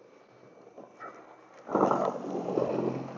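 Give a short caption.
Toro Power Clear e21 60-volt battery snow blower.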